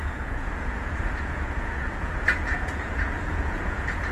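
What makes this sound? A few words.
wind and sea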